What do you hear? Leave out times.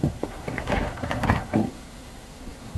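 Scattered knocks and rustles of household objects being moved and handled, a few at a time with short gaps between them.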